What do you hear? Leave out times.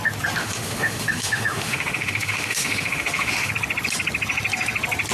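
Scissors snipping into a tape-wrapped plastic bottle cap, a few sharp separate snips, over background bird chirping.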